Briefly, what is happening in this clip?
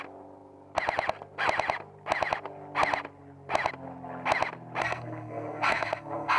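Airsoft rifle firing a string of short bursts, about a dozen in quick succession.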